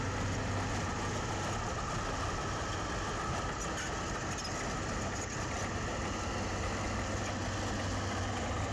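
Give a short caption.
Shantui SD16E crawler bulldozer's diesel engine running steadily and loud as the dozer pushes soil and rock.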